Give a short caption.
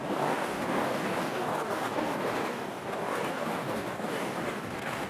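Strong wind buffeting the microphone as a steady rushing noise, mixed with the jet engine noise of a four-engine Airbus A380 landing and rolling out.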